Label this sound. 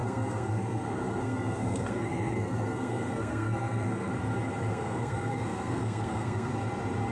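machine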